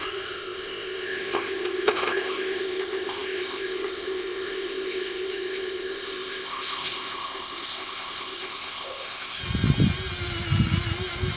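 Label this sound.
electric motor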